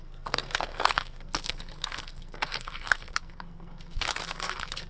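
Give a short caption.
Folded paper boats crunching and crinkling under a car tyre as it rolls over and flattens them, in repeated spells of crackling over a steady low hum.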